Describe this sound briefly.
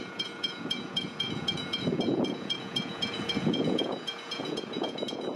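Railway level crossing warning bell ringing in a steady, rapid series of dings while the boom gates are down, with the rumble of a train and road traffic swelling and fading underneath.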